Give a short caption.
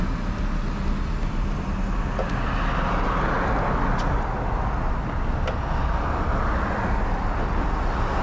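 Riding noise from a Talaria Sting R MX4 electric dirt bike on the road.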